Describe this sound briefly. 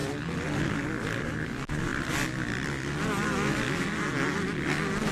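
Several motocross bikes racing in a pack, their engines revving hard with many overlapping rising and falling pitches, growing louder as they come closer.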